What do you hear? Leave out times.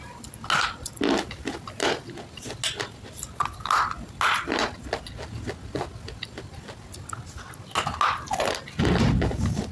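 Close-miked ASMR eating: a person chewing and crunching food right at the microphone, with sharp, irregular crunches and wet mouth clicks.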